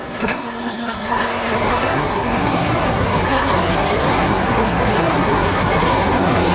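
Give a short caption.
A diesel-hauled passenger train approaching and passing.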